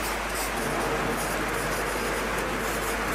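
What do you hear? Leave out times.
Felt-tip marker writing on a whiteboard: faint, continuous strokes of the tip across the board.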